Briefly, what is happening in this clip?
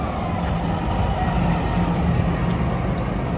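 Street traffic dominated by a heavy vehicle's engine running steadily.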